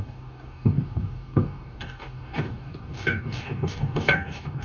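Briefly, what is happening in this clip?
Hand socket ratchet clicking in quick runs as the bolts fastening a fifth-wheel hitch's legs to its centre section are snugged up, with short pauses between runs and an occasional metal clink.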